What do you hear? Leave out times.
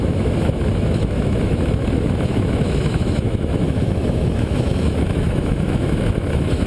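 Motorcycle riding at speed: steady wind rush on the microphone over the engine running underneath.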